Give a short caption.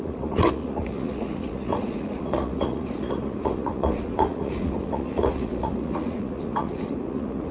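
Scattered light clicks and taps of small objects being handled, over a steady low hum.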